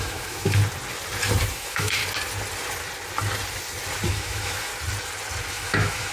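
A wooden spatula stirring meat, onions and tomatoes frying in a non-stick pot, with a faint sizzle and irregular clacks and scrapes of the spatula against the pot.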